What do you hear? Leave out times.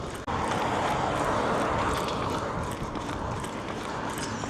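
Runners' footsteps on tarmac.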